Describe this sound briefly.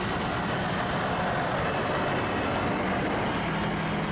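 A convoy of farm tractors driving past, their diesel engines running steadily over tyre noise on the road.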